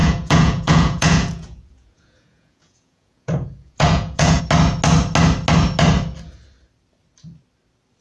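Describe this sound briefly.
A chisel tapped repeatedly with a hammer to chop a bored latch hole square in the edge of a tulip poplar door.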